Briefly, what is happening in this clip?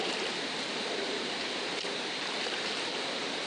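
Shallow stream running steadily over stones, a constant rushing, with short sharp clicks here and there.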